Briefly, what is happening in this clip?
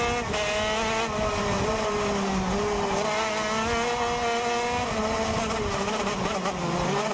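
TM 125cc two-stroke KZ2 shifter kart engine at racing speed, heard from on board, its pitch repeatedly climbing and falling with throttle and gear changes.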